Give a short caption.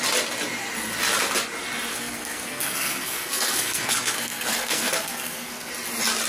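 Bagless upright vacuum cleaner running over carpet: a steady motor hum with a thin high whine, broken by scattered crunchy clicks and crackles as small debris is sucked up into it.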